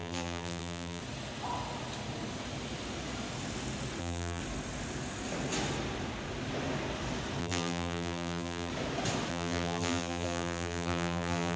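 Steady machinery noise in a robot welding workshop, broken by a few short metallic clanks.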